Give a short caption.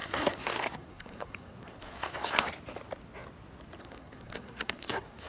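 Layered outer sheaths of a banana stem being peeled apart by hand: several short spells of tearing and crinkling, with pauses between them.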